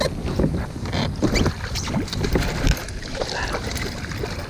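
Irregular knocking and clattering of gear handled in a small boat, over a low rumble, with one loud thump about three seconds in.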